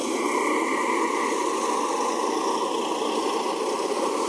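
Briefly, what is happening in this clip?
Steady background noise, strongest in the low-middle range.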